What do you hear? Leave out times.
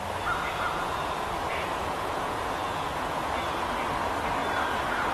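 Crows cawing faintly in the distance, a few scattered calls over the steady background of the woods.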